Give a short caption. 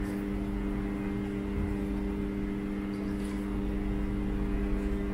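Steady low electrical hum, a few level tones over a low rumble, with a couple of faint light clicks.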